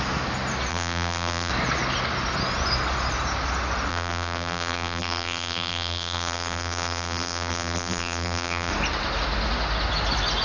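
Birds chirping over a steady outdoor background noise, with a busier run of short high calls around the middle and again near the end.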